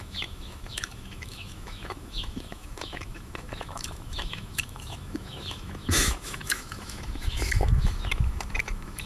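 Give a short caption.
Close-up chewing of a sticky, gooey sugar candy studded with crunchy little sprinkle beads, with many small wet clicks and smacks.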